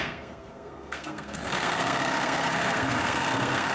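A brief hiss at the start, then a few clicks. About one and a half seconds in, the Brother BAS-326G programmable pattern sewing machine starts and runs steadily, stitching a pattern into leather held in its clamp frame.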